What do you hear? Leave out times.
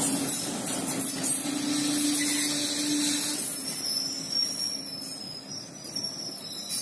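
Diesel-hauled express train passing close by at speed.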